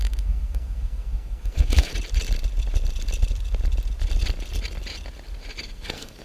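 Wind buffeting the microphone on a moving bicycle. A sharp knock comes about one and a half seconds in, then the tyres crunch and crackle over gravel. The wind rumble fades near the end as the bike slows.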